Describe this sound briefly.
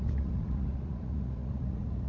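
Car interior road noise while driving in city traffic.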